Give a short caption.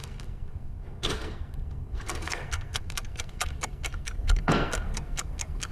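A few rustling and handling noises.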